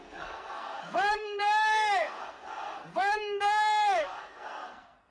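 A man shouts a slogan through a public-address microphone three times, about two seconds apart, each call rising and then held. Between the calls a crowd answers in a loud roar.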